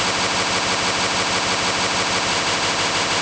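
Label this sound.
drone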